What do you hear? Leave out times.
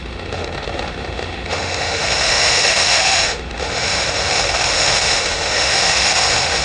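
Electric drill boring a hole into the projector's metal lamp housing frame.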